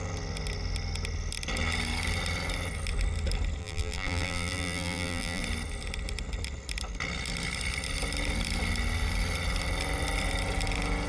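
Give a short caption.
Subaru WRX's turbocharged flat-four running on a Carberry rotational-idle anti-lag tune.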